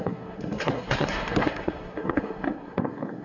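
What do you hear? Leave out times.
Fireworks going off.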